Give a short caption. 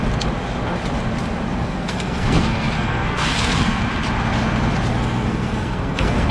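Large engine running steadily with a low drone. Scattered knocks and clicks sound over it.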